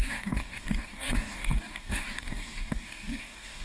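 Running footsteps on a muddy dirt trail, heard close to a body-worn camera: heavy thuds about two to three times a second, the loudest one at the very start.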